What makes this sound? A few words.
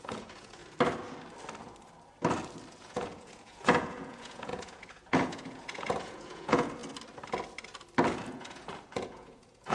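water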